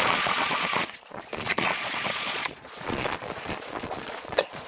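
A small electric motor like a cordless drill's runs in two short bursts of about a second each, its whine dipping briefly partway through the second. Scattered light knocks and scrapes follow.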